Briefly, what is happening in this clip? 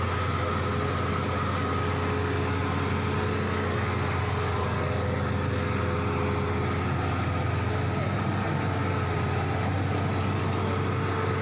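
Hitachi crawler excavator's diesel engine running steadily close by, a constant low drone.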